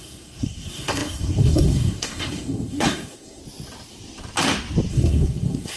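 Plastic upper radiator shroud cover of a 2018 Ram 1500 being pried off, its retaining clips popping loose with sharp snaps about two and a half and four seconds in, amid plastic rustling and flexing.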